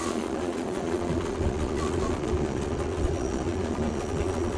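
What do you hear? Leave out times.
Steam train running along the track.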